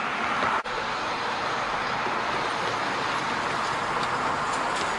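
Steady hiss of passing road traffic, with a brief dropout a little under a second in.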